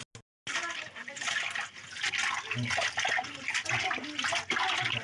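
Water sloshing and splashing as leafy greens are washed by hand in a pot of water, beginning about half a second in.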